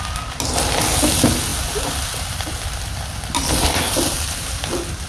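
Sizzling as freshly added lentils fry in the khichuri pot, stirred with a spatula that scrapes and knocks against the pot a few times.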